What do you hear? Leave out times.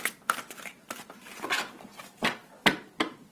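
A tarot deck with gilded edges being shuffled by hand: rapid runs of crisp card flicks and slaps, in several bursts broken by short pauses.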